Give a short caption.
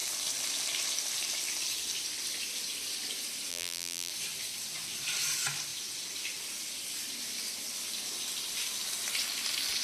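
A pot of rice boiling hard on a gas burner, with a steady bubbling hiss.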